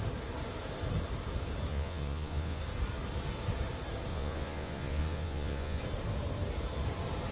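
Steady drone of a parked C-17 Globemaster III jet transport's turbines running on the flight line, with a few faint steady whining tones over an uneven low rumble. The level drops slightly just before the end.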